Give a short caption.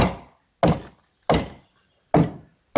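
Axe hewing along a pine log to split off a roofboard from its outer slab.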